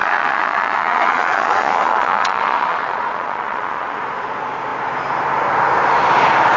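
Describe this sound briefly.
Road traffic.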